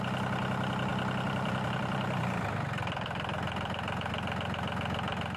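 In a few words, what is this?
toy motor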